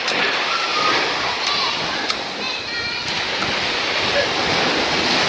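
Surf washing on the beach as a steady rushing noise, with faint voices talking in the background and a few sharp clicks, the loudest about two seconds in.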